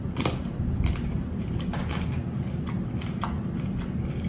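Irregular crisp crunches and clicks of someone chewing candied fruit with a hard sugar-candy shell, over a low steady hum.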